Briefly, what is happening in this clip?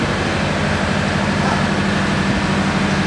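An engine running steadily at idle: a low, even drone.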